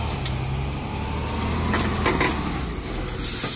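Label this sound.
tow truck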